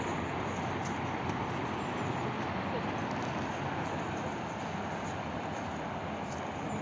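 Steady city street ambience: road traffic running as a constant wash of noise, with people's voices mixed in.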